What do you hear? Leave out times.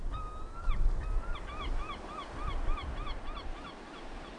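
Surf breaking against a rocky shore, a steady wash of noise.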